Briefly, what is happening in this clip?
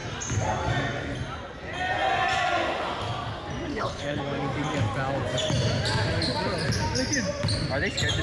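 Basketball dribbled on a hardwood gym floor during a game, repeated bounces echoing in a large gym over the talk of the players and the watching crowd.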